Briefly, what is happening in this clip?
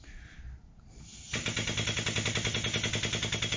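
Shop press's air-over-hydraulic pump pressing a bearing sleeve into an engine crankcase.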